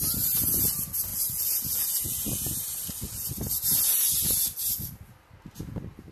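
Zoids Wild Dilofos wind-up toy walking on a tabletop: its clockwork spring mechanism whirs with a hiss while its plastic feet tap in a quick, uneven patter. The sound drops away sharply near the end.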